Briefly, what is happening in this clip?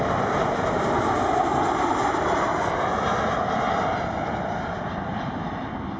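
Boeing 737-300's CFM56 turbofan engines on landing approach.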